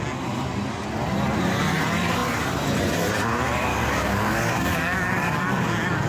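Several motocross bikes racing round a dirt track, their engines revving and easing so that the pitch rises and falls. One bike passes close about five and a half seconds in.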